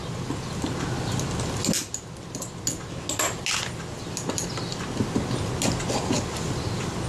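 Small metallic clicks and light scraping as a screwdriver works the screws of a Kodak Retina IIIc's top cover and the cover is lifted off. A few sharp clicks stand out, the clearest about one and a half and three seconds in.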